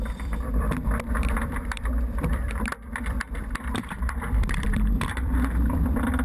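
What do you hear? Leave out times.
Water rushing and spraying along the hull of a J80 keelboat sailing fast, with a steady heavy low rumble of wind on the microphone and many short splashes throughout.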